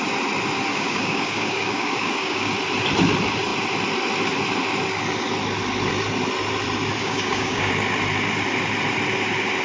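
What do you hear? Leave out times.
Tractor diesel engine running steadily under load with a low, even drone.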